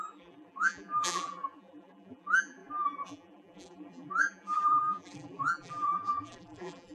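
Alexandrine parakeet whistling its copy of a Redmi phone ringtone: about five short phrases, each a quick rising note dropping into a held steady note, at uneven gaps. One brief sharp noise comes not quite one and a half seconds in.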